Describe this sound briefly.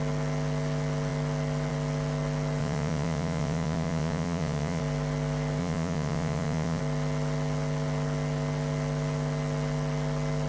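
Steady electrical mains hum with a buzzy edge and a faint hiss, unchanging, with no voices or room sound coming through.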